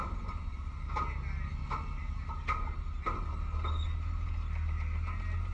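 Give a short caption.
Flakpanzer Gepard tracked anti-aircraft tank with its V10 diesel engine running as it crawls across a steel pontoon bridge.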